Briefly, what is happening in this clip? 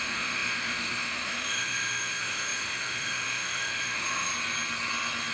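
RC airplane brushless outrunner motor spinning with a steady high whine.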